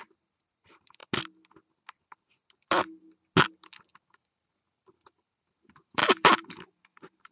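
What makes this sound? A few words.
knocking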